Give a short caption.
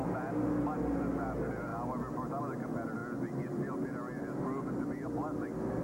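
A pack of V8-powered modified race cars running at speed on a paved oval, their engines making a continuous drone whose pitch wavers up and down as the cars pass. The sound is muffled, with no high end, as on an old videotape recording.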